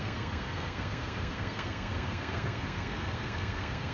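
Steady cockpit noise inside an Airbus A319 airliner on approach: an even rush of airflow and ventilation, heaviest in the low end, with no changes.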